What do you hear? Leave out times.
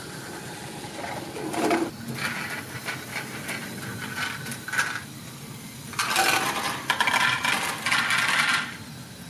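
Lego Technic rotary dumper mechanism running.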